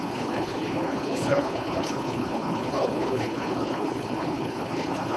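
Indistinct murmur of several people talking quietly over a steady background hum, with a couple of faint clicks about a second in.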